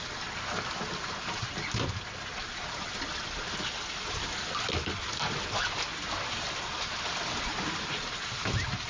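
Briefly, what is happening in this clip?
Water sloshing and gurgling against a boat's hull, with scattered sharp knocks.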